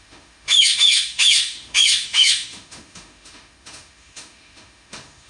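Ring-necked parakeets screeching: a run of about six harsh, rapid squawks from about a half to two and a half seconds in, followed by scattered fainter short calls.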